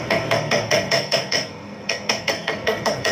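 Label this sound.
ratchet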